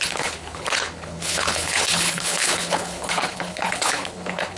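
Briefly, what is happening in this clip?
Clear plastic wrap and a plastic food tray crinkling and crackling in quick, irregular clicks as hands pull the wrapping open, over a steady low hum.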